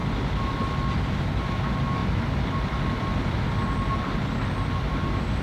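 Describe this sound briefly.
Backup alarm of a high-rail truck reversing.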